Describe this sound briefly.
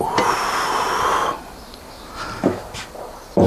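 Cookware being handled.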